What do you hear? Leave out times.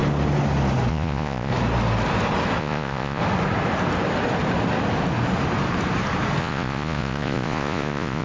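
A motor vehicle passes over steady road traffic noise.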